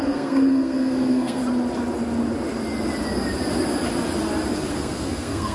Sound effects > Vehicles
A tram is slowing down speed, closing to a stop yet not fully stopping in the audio. Recorded in Hervanta, Finland, with a Samsung phone.